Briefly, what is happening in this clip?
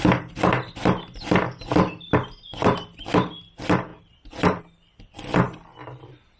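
A large broad-bladed knife chopping a red onion on a plastic cutting board.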